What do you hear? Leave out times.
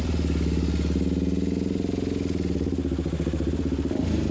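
Suzuki DR-Z400SM's single-cylinder four-stroke engine and exhaust, heard onboard, running at low speed in traffic. The revs rise and fall several times with the throttle.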